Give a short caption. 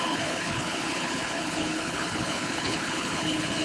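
JCB 3DX Xpert backhoe loader's diesel engine running steadily under load, with a faint whine that wavers up and down as the hydraulics work the backhoe arm to load sand into a tipper truck.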